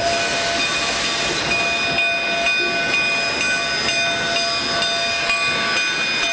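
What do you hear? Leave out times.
Narrow-gauge steam train rolling slowly past: freight cars rumbling and clattering on the rails, with several steady squealing tones. There are two short bursts of steam hiss.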